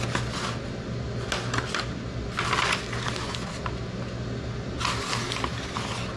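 Sheet of paper rustling and crinkling in the hands in short scattered bursts, busiest about a third of the way in and again near two-thirds, over a low steady hum.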